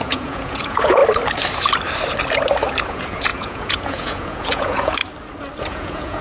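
A person chewing steamed turtle meat, making a string of irregular sharp mouth clicks and smacks.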